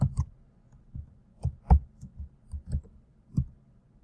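Computer keyboard typing: about ten short, irregularly spaced key clicks.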